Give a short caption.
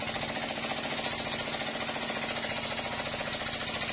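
Large sawmill band saw running steadily while green logs are fed through its blade, a constant mechanical drone with a steady hum and no breaks.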